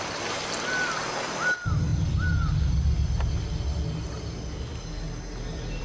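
Film soundtrack of river ambience: a steady hiss of flowing water with a sharp click near the start, and a bird calling three short times. Just over one and a half seconds in, the hiss cuts away and a deep low rumble takes over.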